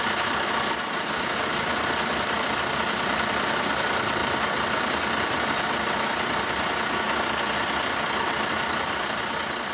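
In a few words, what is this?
engine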